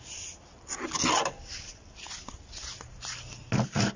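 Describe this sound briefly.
Handling noise from a recording phone being moved and set down.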